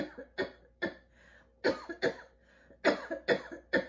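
A woman coughing into a tissue: about a dozen short coughs in several quick fits. She has asthma and puts the coughing down to the dry room.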